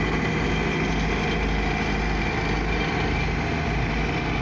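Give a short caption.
Diesel engine of a steel-drum asphalt road roller running steadily.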